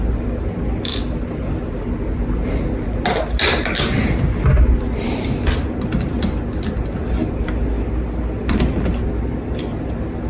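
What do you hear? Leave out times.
Small scattered clicks and taps of brass padlock parts (the plug, pin tumblers and springs) being handled and set into a pin tray as the lock cylinder is taken apart.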